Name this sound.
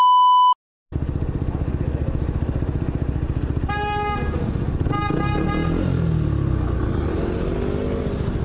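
censor bleep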